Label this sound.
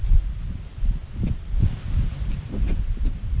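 footsteps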